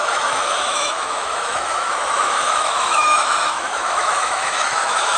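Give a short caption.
A large flock of laying hens clucking and calling together: a steady, dense chatter of many overlapping voices.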